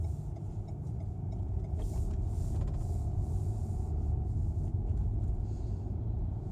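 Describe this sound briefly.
Inside a moving car's cabin.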